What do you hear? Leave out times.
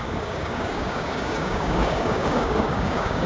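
Rough sea: waves washing with wind noise on the microphone, a steady rush.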